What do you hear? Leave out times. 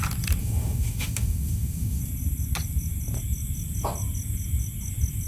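Scallop shells clicking and scraping against each other in a plastic basin as a hand sorts through them.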